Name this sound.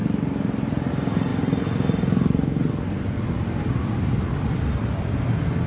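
vehicle traffic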